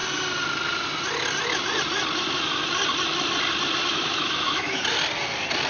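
Electric RC drag car motor whining, its pitch wavering up and down as the throttle is worked.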